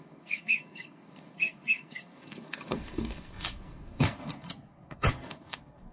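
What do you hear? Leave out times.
Bird calling in short high whistled notes, often in pairs.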